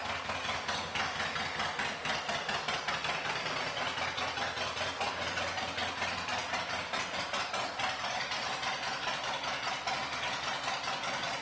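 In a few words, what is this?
motorcycle engine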